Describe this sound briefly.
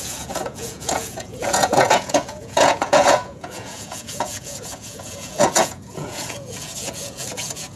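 Steel-wool scrubber pad scouring a sheet-metal engine shroud, in quick, irregular rasping strokes that scrub off the last of the stripped paint.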